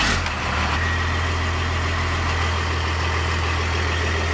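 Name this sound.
diesel engine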